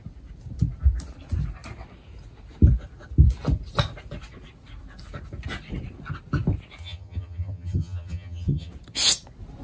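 A Havanese puppy and a Maltese play-fighting on a tile floor: faint scuffling, soft thumps and paw and claw clicks on the tiles, with some dog panting. A brief sharp sound near the end is the loudest moment.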